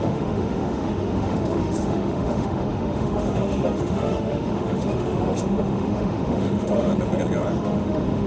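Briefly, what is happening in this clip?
Steady road noise inside a car cruising at highway speed: tyre roar and engine hum heard through the cabin, holding level throughout.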